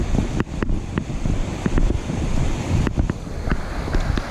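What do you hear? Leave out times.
A chest-strap-mounted GoPro jostling with each walking step on a dirt trail: low rumbling wind and handling noise on the microphone, broken by irregular sharp clicks and knocks from the camera and its clip, over a steady rush of creek water.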